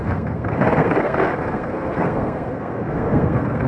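Telemark skis sliding and carving through fresh snow, a steady hiss that swells louder about a second in, mixed with wind buffeting the body-worn camera's microphone.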